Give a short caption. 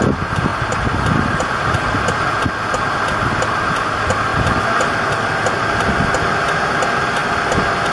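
Steady running noise like an idling engine.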